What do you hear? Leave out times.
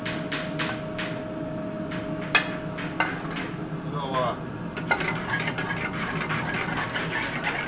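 Metal tongs clinking and scraping against an aluminum sauté pan, in a string of short sharp knocks.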